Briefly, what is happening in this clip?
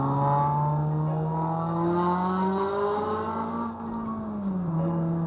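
8th-gen Honda Civic Si's K20Z3 four-cylinder, fitted with a bored RBC intake manifold, J35 throttle body and cold air intake, pulled hard under acceleration.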